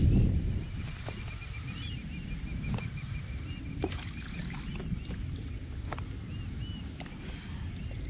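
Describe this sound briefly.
Wind rumbling on the microphone and sea water lapping and slapping against an inflatable boat's hull, with scattered sharp clicks and knocks.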